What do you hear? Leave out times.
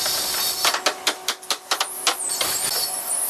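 Woodworking tool noise: many sharp knocks and clicks.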